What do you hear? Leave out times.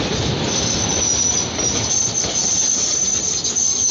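Alexandria electric tram running past at close range, its steel wheels rumbling and clicking over the rails.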